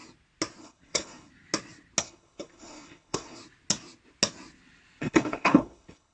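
Crivit folding knife's blade stropped on a wooden-backed strop loaded with white polishing compound: about two strokes a second, each a light tick followed by a short swish. Near the end come a few heavier knocks.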